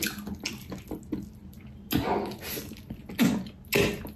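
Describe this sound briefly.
Wet eating sounds of a person biting and chewing a piece of pickled pork trotter held in the hand: irregular smacking, sucking and sharp wet clicks.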